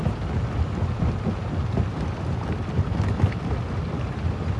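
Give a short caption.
Stone crusher breaking rock.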